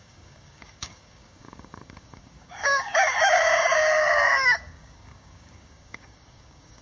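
Rhode Island Red rooster crowing once, about two and a half seconds in. The crow lasts about two seconds: a short opening note, then a long held note that drops in pitch as it ends.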